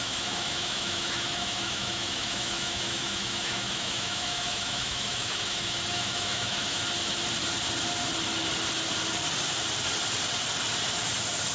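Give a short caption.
Automatic tunnel car wash running: steady rush of pumps and water spraying over a car, with faint machine hums.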